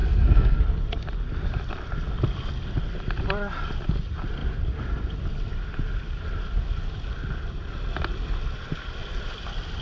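Wind buffeting the microphone over the steady hiss and splash of a windsurf board's nose cutting through choppy water while sailing. A short falling pitched sound comes about three and a half seconds in.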